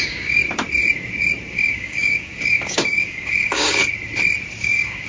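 A cricket chirping in the room: a faint, steady high trill with regular pulses, about two or three a second. A few soft clicks and brief rustles sound over it.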